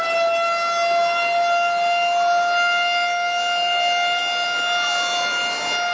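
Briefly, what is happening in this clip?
Evacuation alarm siren sounding one loud, steady, continuous tone.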